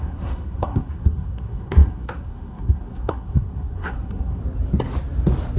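Sharp knocks of tennis balls being struck in a tennis match playing on a television, coming irregularly about once a second.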